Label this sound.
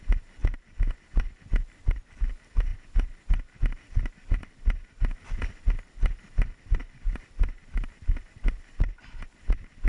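footsteps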